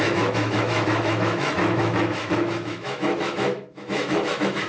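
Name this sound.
hand saw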